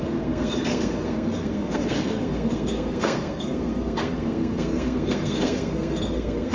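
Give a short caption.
Flatbread bakery machinery running.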